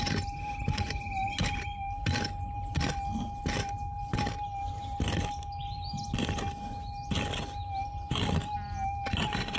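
A prospecting pick chopping into hard, gravelly soil, roughly one sharp blow a second, digging down to a metal detector target. Under the blows runs the detector's steady mid-pitched threshold hum.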